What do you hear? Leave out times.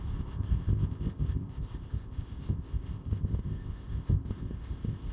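A thin stream of engine oil, flushed with Seafoam spray, trickling and dripping from the oil pan drain into a full drain pan.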